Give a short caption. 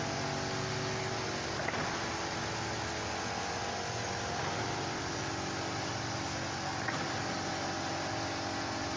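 Wall panel production line machinery running steadily, a machine hum made of several steady tones.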